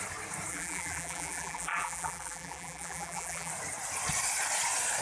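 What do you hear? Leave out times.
Chicken masala and moringa pods sizzling in a wok.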